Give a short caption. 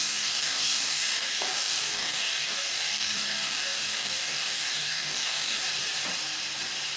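Pieces of marinated pork shoulder sizzling in hot melted sugar caramel in a stainless steel pot.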